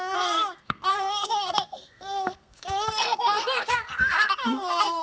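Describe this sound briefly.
Ten-month-old twin baby girls laughing: repeated runs of high-pitched baby laughs with short breaks between.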